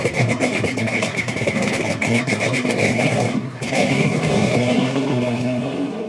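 A car engine running hard and accelerating, its rapid firing pulses heard throughout. It drops out briefly about three and a half seconds in, picks up again, and fades away near the end.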